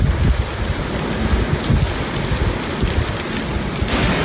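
Heavy wind-driven hurricane rain falling steadily on a street and lawns, an even hissing wash with a last rumble of wind on the microphone at the very start. About four seconds in, it abruptly becomes louder and brighter, a heavier downpour.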